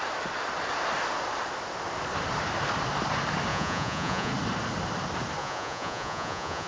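Steady rushing noise of wind on the microphone, starting abruptly at a cut and running evenly without speech.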